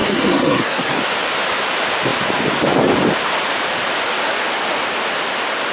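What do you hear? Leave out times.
Surf breaking and washing on a sandy beach, a steady rushing noise.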